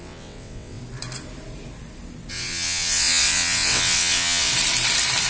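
Hot oil in a frying pan, faint at first; about two seconds in, a masala-coated pomfret piece goes into the oil and it starts sizzling steadily.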